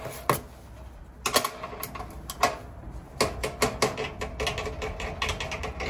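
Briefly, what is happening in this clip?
A ratchet wrench clicking as it works the clamp bolt of a manual sheet-metal brake, mixed with metallic clanks and knocks from the brake's clamping bar and the galvanized steel sheet. The clicks come in quick runs through the first two-thirds.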